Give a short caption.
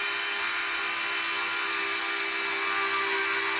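Bosch mini cordless chainsaw's electric motor running steadily.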